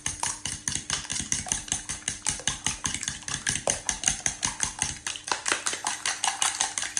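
A metal fork beating raw egg yolks and a whole egg in a mixing bowl: quick, even strokes that tick against the bowl, about five or six a second.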